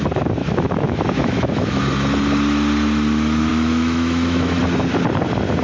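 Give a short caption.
Benelli TRK 502 X's parallel-twin engine running on the move, under heavy wind buffeting on the microphone.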